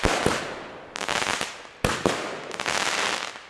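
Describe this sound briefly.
Pyroland Hexenblitz consumer firework battery (cake): the lit fuse fizzes.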